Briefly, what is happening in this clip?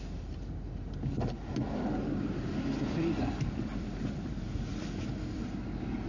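Steady low rumble of a motor vehicle running, with a few sharp knocks and clicks.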